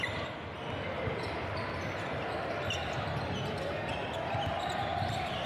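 Basketball game sounds in a gym: a ball dribbled on the hardwood court and short sneaker squeaks over steady background chatter.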